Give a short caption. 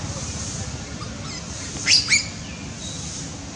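A steady low engine drone, like a motor idling close by, with a few short high-pitched chirps above it.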